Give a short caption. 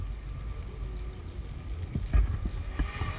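A rally car approaching from a distance.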